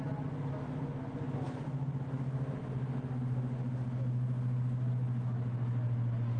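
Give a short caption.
Class 55 Deltic diesel locomotive's twin Napier Deltic two-stroke engines running with a loud, steady drone.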